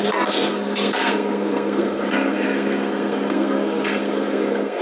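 A metal spoon clinks twice against a bowl while chicken filling is scooped, with a few fainter ticks after. Under it runs a steady low hum that cuts off near the end.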